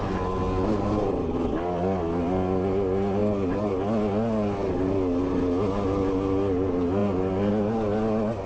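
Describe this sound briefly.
2006 KTM 200 XC's single-cylinder two-stroke engine running under way on the trail, its pitch rising and falling continuously as the throttle opens and closes, with a couple of brief dips.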